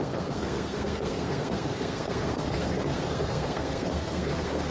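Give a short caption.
Steady rain falling, a continuous patter of drops.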